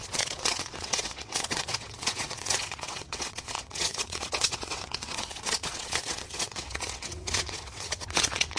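Clear plastic wrapping around model-kit sprues crinkling and rustling as it is handled and cut open with scissors, a dense run of irregular crackles and clicks.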